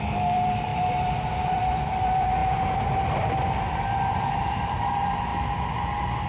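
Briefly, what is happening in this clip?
Hitachi IGBT-VVVF inverter and traction motors of a Seibu 30000 series train accelerating, heard from inside the car: several whining tones rise steadily in pitch over the low rumble of the wheels on the rails.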